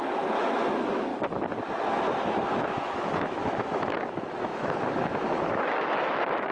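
Wind buffeting the camcorder's microphone: a loud rushing noise that surges and eases unevenly.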